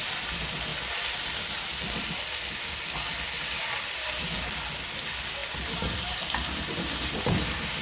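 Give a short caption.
Marinated beef slices sizzling in hot oil in a nonstick frying pan, a steady hiss throughout.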